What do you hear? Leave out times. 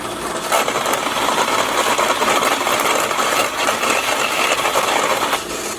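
Waste King quarter-horsepower garbage disposal grinding biochar chunks and kitchen scraps with water: a steady motor hum under a grinding rattle.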